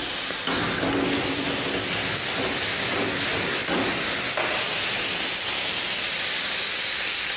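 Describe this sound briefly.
Mushrooms sizzling in a hot grill pan while the wine poured over them burns off in a flambé, a steady hissing sizzle.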